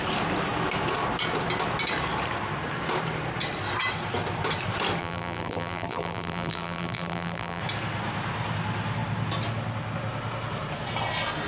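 Metal spatula stirring chunky vegetables in an aluminium kadai, knocking and scraping against the pan in irregular clicks, over a steady low hum. A quick cluster of knocks comes near the end.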